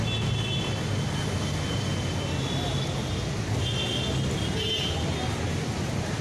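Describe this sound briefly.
Busy street traffic: a steady rumble of passing vehicles with repeated short, high-pitched horn toots, over the murmur of a group of men talking.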